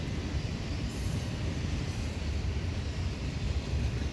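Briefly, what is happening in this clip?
Double-stack intermodal freight train's container cars rolling past at speed: a steady rumble of steel wheels on rail, with occasional brief high squeals.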